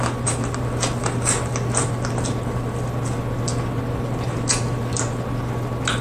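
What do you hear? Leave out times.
Close-miked mouth sounds of eating corn on the cob: scattered wet smacks and clicks of biting and chewing, over a steady low hum.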